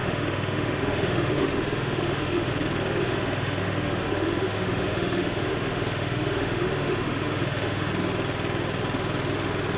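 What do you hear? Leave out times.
Small boat's engine running steadily at an even speed, loud and unchanging.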